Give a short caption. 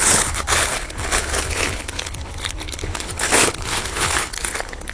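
Plastic bags crinkling and rustling in irregular handfuls as packaged clothes are rummaged through and pulled out, with sharp crackles throughout.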